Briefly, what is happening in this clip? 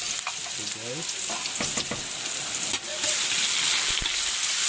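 Food frying and sizzling in a pan while being stirred: a steady hiss with scattered crackles and pops.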